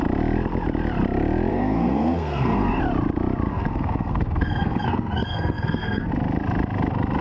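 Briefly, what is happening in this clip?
Trials motorcycle engine revving up and down in repeated short blips and sweeps as the bike is ridden slowly over rough, snowy ground.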